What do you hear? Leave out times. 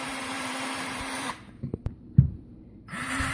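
Ryobi cordless drill running under the trigger, drilling out the hole in a wine opener's guide slug so the auger can pass through.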